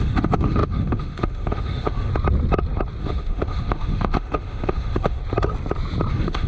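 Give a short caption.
Running footsteps thudding in quick succession over dry grass and leaf litter during a sprint, with wind rumbling on the camera microphone.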